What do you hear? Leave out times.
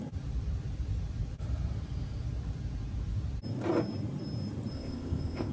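Steady low rumbling background noise from a running machine.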